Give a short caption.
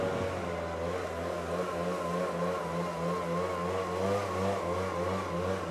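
Echo two-stroke backpack leaf blower running at high throttle.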